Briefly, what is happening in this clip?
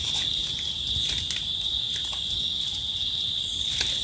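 Steady, high-pitched insect drone, with scattered crackles and rustles of dry leaf litter as mushrooms are picked out of it by hand.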